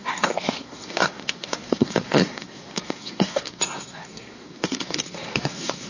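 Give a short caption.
Irregular rustling, clicks and knocks from a handheld phone being jostled against clothing and a backpack, with light jingling.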